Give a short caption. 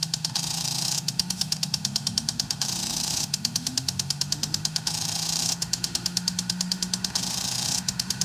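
Melnor lawn sprinkler spraying water.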